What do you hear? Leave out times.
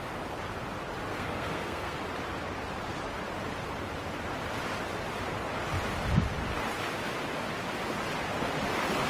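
Sea surf washing steadily among shoreline rocks, gently swelling and easing.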